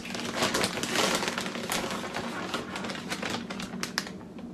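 Plastic bag of shredded mozzarella crinkling and rustling as a hand pulls cheese out and sprinkles it, with many small crackly ticks. It dies down about four seconds in.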